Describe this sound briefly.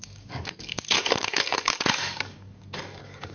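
Plastic wrapper of a toy surprise ball being torn and crinkled by hand, with crackling and small clicks.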